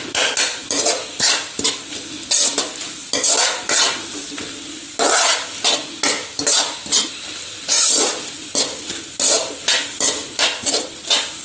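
Metal spoon scraping and stirring onion-tomato masala with spice powders in a metal kadai, with repeated scrapes against the pan about two a second over a steady sizzle of the masala frying in coconut oil. The masala is being fried until it browns, before water is added.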